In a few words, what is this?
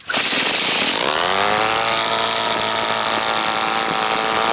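aircraft engine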